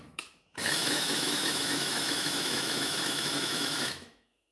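Electric mini chopper running at full speed for about three and a half seconds, its blade whirring through coarse rolled oats and grinding them down, then spinning down near the end. A few short clicks come just before it starts.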